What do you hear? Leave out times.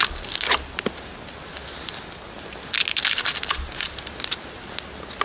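Knife carving a small piece of wood for a spoon: irregular short scraping strokes and sharp clicks that come in clusters, with brief pauses between them.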